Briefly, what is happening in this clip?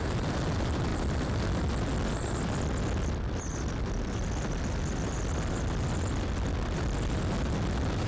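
Wind rushing over the camera microphone on a moving Suzuki DL650 V-Strom motorcycle, with its V-twin engine running beneath.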